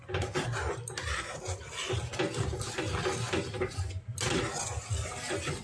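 Metal spatula scraping and clinking against a metal kadai in irregular strokes, stirring a thick spice paste (masala) as it fries.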